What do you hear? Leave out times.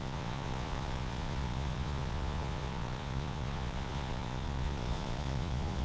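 A boat's motor running steadily at speed with a low hum, over the loud wash of water rushing past the hull.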